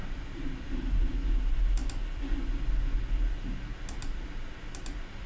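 Computer mouse clicks, a few short sharp ones, mostly in quick pairs a second or two apart, over a faint low room hum.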